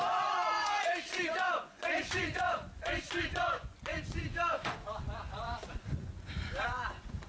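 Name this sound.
shouting crowd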